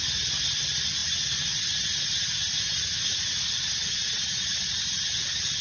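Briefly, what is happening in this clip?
Steady, unchanging high-pitched insect drone in the trees, with a low rumble underneath.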